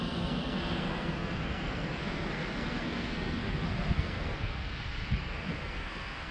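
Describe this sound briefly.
Wind rushing over a head-mounted camera's microphone during a bicycle ride, a continuous noisy rush.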